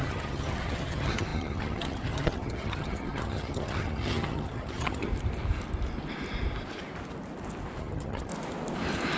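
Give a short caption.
Footsteps of a person walking along a dirt forest trail: irregular soft thumps over a steady background hiss.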